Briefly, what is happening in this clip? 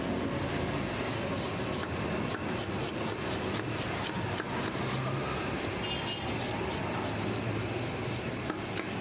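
Knife scraping the scales off a whole fish on a wooden chopping block: many small, quick scrapes and clicks.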